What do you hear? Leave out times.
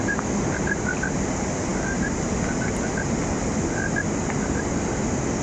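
River water rushing over stones in a steady wash, under a constant high-pitched hiss, with short chirping calls repeated in twos and threes throughout.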